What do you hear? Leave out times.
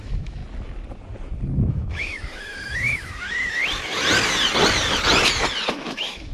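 Brushless electric motor of a 6S ARRMA Siren 1/10 4WD RC truck whining as it is driven.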